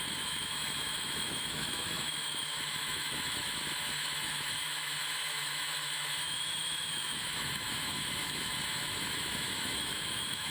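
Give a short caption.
A hexacopter's six electric motors and propellers droning in flight, with a steady high motor whine.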